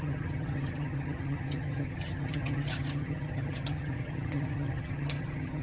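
A baby's hands pulling at and fiddling with a roll of tape, making faint scattered crackles and rustles over a steady low hum.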